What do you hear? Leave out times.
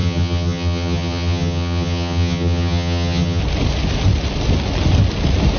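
Steady rush of wind and road noise from a car driving at highway speed, with a heavy low rumble that gets slightly louder over the stretch.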